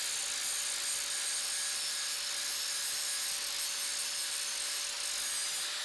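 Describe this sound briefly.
DeWalt angle grinder with a grinding wheel running against steel plate, cleaning the plate's face and bevel, with a steady motor whine under the grinding noise.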